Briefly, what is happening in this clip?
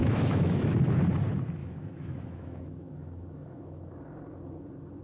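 Anti-aircraft flak explosions: a dense rumbling barrage with several sharper blasts, over the drone of aircraft engines.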